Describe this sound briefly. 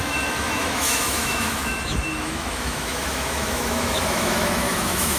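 Road traffic crossing the railroad after the gates lift: trucks and cars drive over the crossing with a steady low engine rumble.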